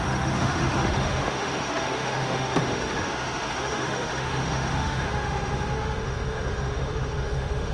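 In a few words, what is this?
truck engine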